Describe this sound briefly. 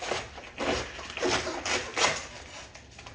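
Close kitchen handling sounds: bursts of clattering and rustling as fresh produce is handled and packed into plastic food-storage containers on a wooden cutting board.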